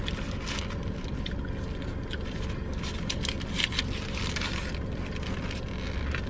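Close-up eating sounds: chewing fries and a burger, with crackles from its paper wrapper, over a steady low hum inside the car.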